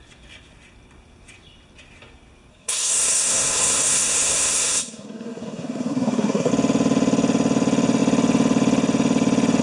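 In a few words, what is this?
air compressor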